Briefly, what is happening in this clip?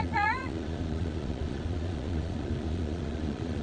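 Automatic car wash heard from inside the car: a steady low rumble of the spinning cloth brushes and machinery against the body.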